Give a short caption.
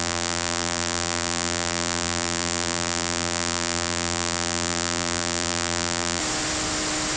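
Electric motor and propeller of a Freewing P-51D radio-control warbird in cruise flight, heard from a camera on the airframe: a steady, droning propeller hum over heavy airflow hiss.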